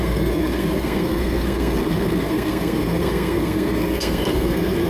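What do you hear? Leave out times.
Purple cabbage sizzling steadily as it sautés in a stainless steel skillet, with a few brief clicks over it.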